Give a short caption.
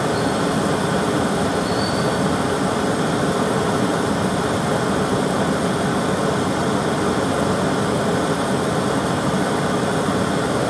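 Gas brazing torches burning with a steady rushing noise as their flames heat a brass part.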